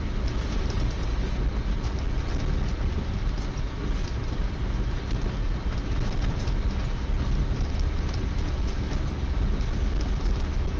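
Iveco Massif 3.0 HPT turbodiesel driving through deep snow, heard inside the cab: a steady engine drone under a loud, dense hiss of tyres and snow spray hitting the body.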